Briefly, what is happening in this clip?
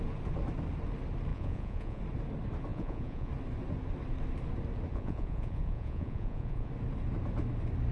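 Bus running on a wet road, heard from inside: a steady low engine drone with tyre and road noise.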